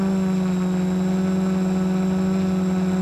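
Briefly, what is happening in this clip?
F450 quadcopter's four brushless motors and propellers droning, heard through the camera mounted on the frame: a steady hum whose pitch wavers slightly as the throttle is adjusted.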